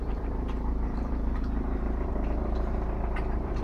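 Air ambulance helicopter hovering, a steady low drone of its rotor and engine.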